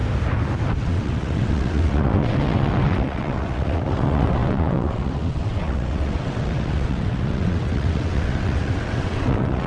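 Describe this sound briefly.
Loud rushing freefall wind buffeting a skydiver's camera microphone, swelling and easing with no break.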